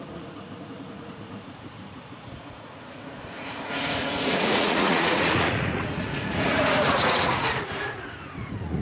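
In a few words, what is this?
snowmobile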